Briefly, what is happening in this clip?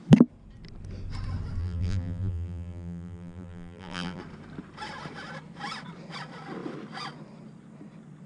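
Baitcasting reel working under the strain of a big catfish on the line.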